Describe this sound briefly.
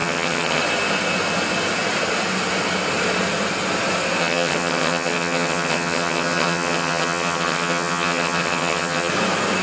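Small rice milling machine with an electric motor running steadily while it mills rice: a loud, even rushing whir over a steady low hum and a thin high whine.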